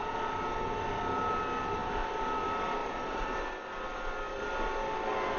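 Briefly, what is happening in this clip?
Case IH Magnum 380 CVT tractor running and manoeuvring, its drive giving a steady hum of several tones.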